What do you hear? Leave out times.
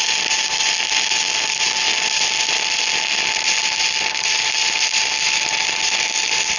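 Stick-welding arc from a 3/32" 7018 electrode at about 95 amps, crackling and hissing steadily as it lays a weld on steel.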